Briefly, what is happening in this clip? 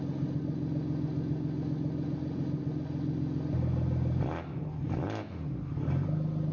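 BMW F80 M3's S55 twin-turbo inline-six running at the exhaust, with the revs rising and falling briefly a few times.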